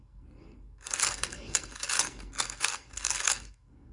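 3x3 speed cube turned rapidly by hand: a dense run of plastic clicking and clacking layer turns that starts about a second in and stops shortly before the end, the sound of a fast algorithm being executed.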